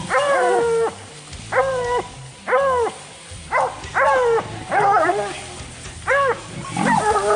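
Hunting hounds baying on a leopard: about a dozen drawn-out bawling calls, each dropping in pitch at its end, with several dogs overlapping near the end.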